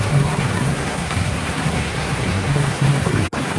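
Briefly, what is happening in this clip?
Wind buffeting the microphone in uneven low gusts over a steady hiss of splashing water.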